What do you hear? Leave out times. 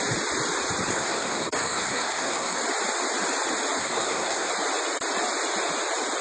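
Waterfall: water pouring and splashing down rock slabs close to the microphone, a steady, loud rush.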